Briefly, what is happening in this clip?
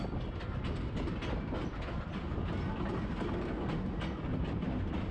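Narrow-gauge passenger train rolling along, heard from an open-air car: a steady rumble of wheels on rail with many irregular clicks and clacks from the track.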